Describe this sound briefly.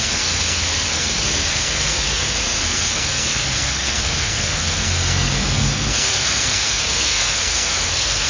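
Compressed-air gravity-feed spray gun spraying paint.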